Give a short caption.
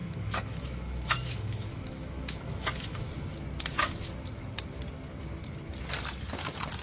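Large open fire burning, a low rumble broken by scattered crackles and pops.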